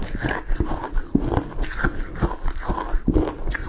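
Close-up crunching of crushed ice being chewed: a dense, irregular run of crisp crunches, several a second.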